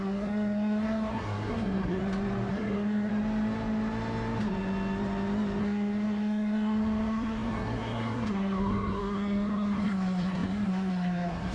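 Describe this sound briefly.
Hyundai i30 N TCR race car's turbocharged four-cylinder engine heard from inside the cockpit at racing speed. The revs climb and drop back several times as the car shifts gears and brakes for corners.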